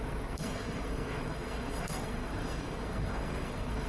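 Two short, sharp computer-mouse clicks, about a second and a half apart, over faint room hum.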